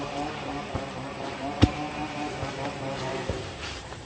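A flying insect buzzing close by in low droning pulses, about five a second. Footsteps on a dirt forest path give scattered clicks, with one sharp, loud snap, like a twig breaking underfoot, a little before halfway.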